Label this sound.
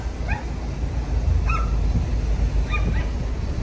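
car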